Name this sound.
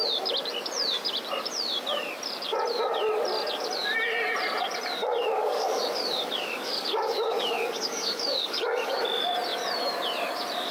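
dog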